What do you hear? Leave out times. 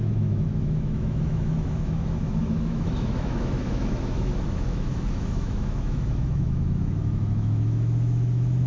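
Car engine and road noise heard from inside the moving vehicle. The engine note rises several times as it pulls away and accelerates.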